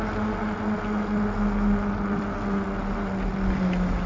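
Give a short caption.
Knobby fat-bike tyre humming on asphalt while riding.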